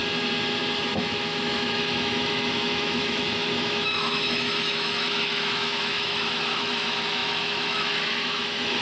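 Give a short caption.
Sawmill vertical band saw running steadily, a constant machine hum with a hiss from the blade ripping a log of fibrous terap wood, a kind that dulls the saw quickly. A few brief knocks rise over it.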